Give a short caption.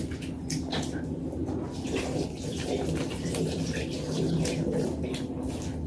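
Fingers mixing rice and curry on a plate by hand: faint wet squishing with many small clicks, over a low steady hum.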